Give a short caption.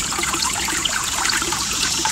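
Shallow creek trickling and gurgling over mossy rocks, a steady stream of small bubbling pops as the water runs under and between the stones.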